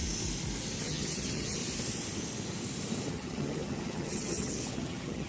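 Steady rush of wind on the microphone with road and traffic noise while riding a mountain bike along a road; the sound cuts out briefly just before the end.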